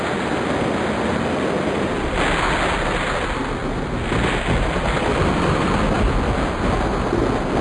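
Storm wind and rain, a loud rushing noise that grows louder and changes abruptly several times.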